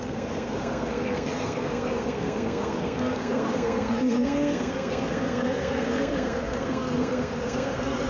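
Many honeybees buzzing from an open hive, a steady hum whose pitch wavers slightly.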